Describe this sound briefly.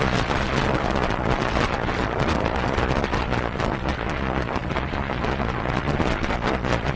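Heavy wind buffeting on the microphone of a camera riding on a cruiser motorcycle at road speed, with the motorcycle's engine running underneath.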